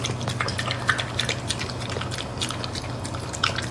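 A puppy eating from a stainless steel bowl: a run of small, irregular wet clicks and smacks as it chews and laps kibble softened with water and mixed with rice. A low steady hum runs underneath.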